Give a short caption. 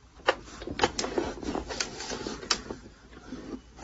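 Light clicks and knocks of a Tokyo Marui AA-12 airsoft gun's plastic body being handled.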